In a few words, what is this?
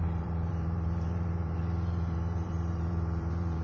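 electric motor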